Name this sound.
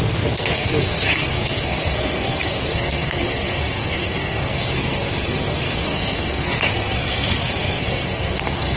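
ambience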